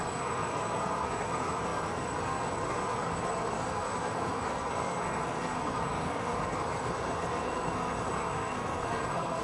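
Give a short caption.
Single-engine propeller airplane in cruise flight, heard from inside the cockpit: the engine and propeller make a loud, steady drone mixed with a broad rush of noise, with no change in power.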